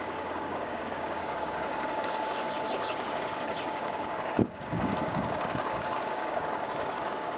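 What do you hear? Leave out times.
Heritage diesel locomotives running at idle.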